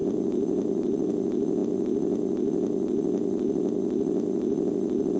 Just an easy rocket boost sound
missle, missle-boost, rocket-boost